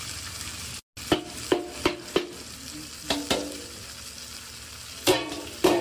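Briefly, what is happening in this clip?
Food sizzling as it fries in oil in a large aluminium cooking pot, a steady hiss, while a metal ladle stirs it and knocks sharply against the pot.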